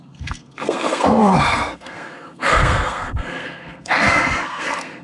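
A man breathing hard after exertion: a groaned 'oh', then several long, heavy, gasping exhales close to the microphone. He is winded from fighting a large salmon on rod and reel.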